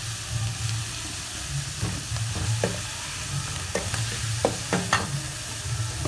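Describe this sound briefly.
Minced pork, garlic and green onion sizzling in a metal wok while a metal spatula stirs and scrapes through them. Short clicks of the spatula against the pan come now and then.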